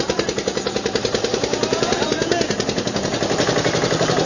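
Fast, even mechanical clatter from a fairground ride's machinery, about ten beats a second and unchanging, with faint voices of riders behind it.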